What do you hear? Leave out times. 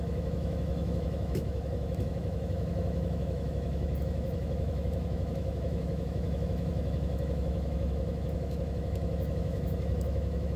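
Fishing boat's engine running steadily: a constant low hum that holds the same pitch and level throughout, with a faint click or two.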